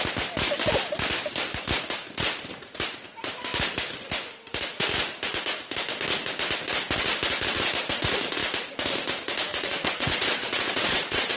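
Ground fireworks fountain spraying sparks with a dense, rapid crackle of sharp pops, many per second, easing briefly about three to four seconds in before crackling hard again.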